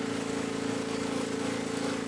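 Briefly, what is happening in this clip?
Honda HS520 snowblower's single-cylinder four-stroke engine running steadily, back in running order after its gummed-up carburetor was cleaned with solvent.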